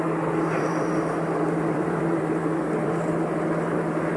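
Steady running noise inside an electric passenger train pulling out of the station: a constant low hum over an even rumble.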